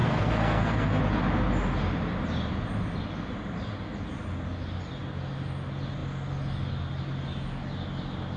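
Outdoor background of a steady low hum and hiss, with small birds giving short, falling chirps every second or so from about one and a half seconds in.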